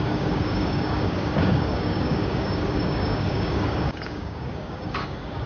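Steady machinery noise in a rotomolding workshop, with a low hum and a single metal clank about one and a half seconds in. The noise drops to a lower level about four seconds in.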